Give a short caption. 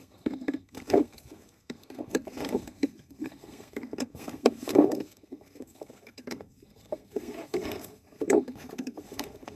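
Hand tools clinking and knocking against metal in an irregular run of clicks and rattles: the old brake chamber on a trailer's disc-brake axle being worked loose.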